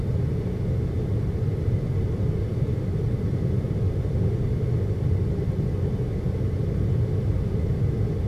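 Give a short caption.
GoldStar window air conditioner running with a steady low hum.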